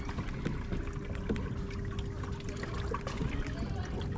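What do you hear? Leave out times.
Water trickling and lapping against a kayak's hull.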